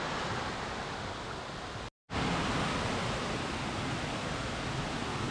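Steady rush of white water over the rocks of a stream's rapids. It cuts out for a moment about two seconds in, then comes back louder.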